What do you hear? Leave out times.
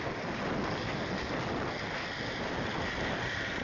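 Gasoline snowblower engine running steadily as it clears snow and throws it from the chute.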